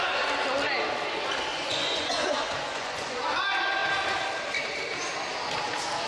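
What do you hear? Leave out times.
A handball bouncing on a sports-hall floor amid players' shouts, with a few short, high, steady whistle blasts, all echoing in a large hall.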